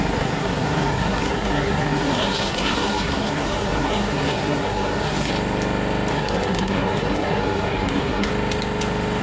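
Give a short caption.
Hydraulic press running with a steady hum while its ram crushes objects one after another, with clicks and cracks as they give way.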